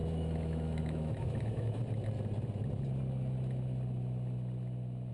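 Citroën Saxo 1.6 16-valve four-cylinder race engine heard from inside the cockpit, running hard at steady revs. Partway through it turns rough and stuttering for about a second and a half, then settles to a steady note again and fades out near the end.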